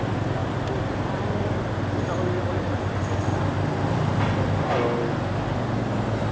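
Street traffic noise, with a car running as it drives slowly past, and people talking in the background.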